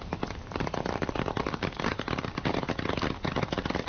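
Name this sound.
rain on umbrella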